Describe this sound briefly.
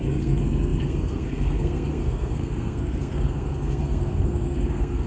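Steady low outdoor rumble with no distinct events, only a few faint ticks.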